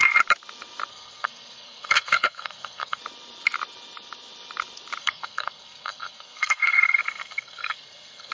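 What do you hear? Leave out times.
A cloth rubs over small metal parts of a watchmaker's lathe as the buffing compound is wiped off them. Scattered light clicks and knocks come from the parts being picked up and set down on the metal base plate.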